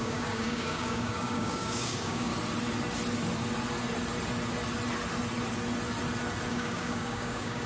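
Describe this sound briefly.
Factory machinery noise: a steady hum and clatter of assembly-line machines.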